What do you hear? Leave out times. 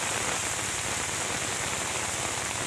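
Steady rain falling on dense leaves, grass and standing water, an even hiss that holds without a break.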